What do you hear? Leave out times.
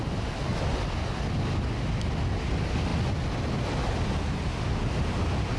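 Sea surf washing and breaking on a sandy shore, with strong wind buffeting the microphone in a steady low rumble.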